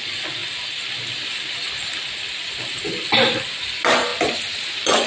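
Sliced red onions sizzling softly in oil in a nonstick frying pan. From a little past halfway, a utensil stirs them, scraping and knocking against the pan in several quick strokes.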